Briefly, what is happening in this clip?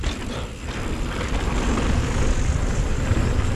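Wind buffeting the microphone of a chin-mounted action camera during a fast downhill mountain-bike run, a steady heavy rumble, with the clatter of the Scott Ransom full-suspension bike and its tyres over the dirt trail as scattered knocks and rattles.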